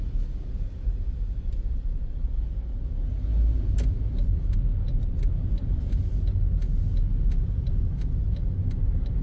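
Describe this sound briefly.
Car driving through city streets, heard from inside the cabin.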